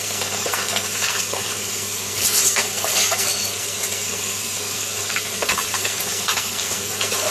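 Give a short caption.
Numatic James tub vacuum cleaner running steadily.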